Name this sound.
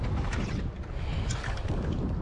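wind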